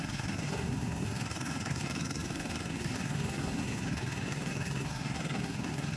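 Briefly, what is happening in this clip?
Engine of a small self-propelled backhoe running at a steady speed while its hydraulic arm digs soil.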